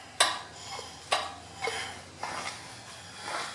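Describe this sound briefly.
Irregular sharp clinks and knocks of metal parts being handled on a workbench, about ten in all.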